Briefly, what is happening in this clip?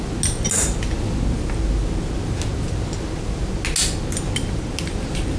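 Small clicks and taps as a carbon-fibre drone racing frame is handled and its arms and plates are fitted together.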